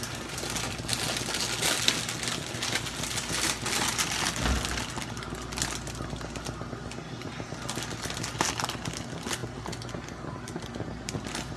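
Plastic bag of dried noodles crinkling and rustling as it is handled, with many small crackles, over a steady low hum.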